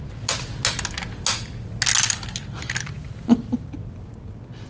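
Domino tiles clicking on a table as they are turned face down and shuffled: a few single sharp clacks, then a quick cluster of clatter about two seconds in.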